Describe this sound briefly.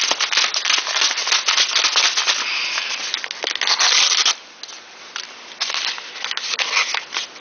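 Crinkling and rustling of a paper cheese-powder packet from boxed macaroni and cheese being handled, with dense crackly clicks.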